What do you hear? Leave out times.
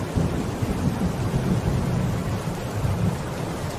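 Steady heavy rain in a thunderstorm.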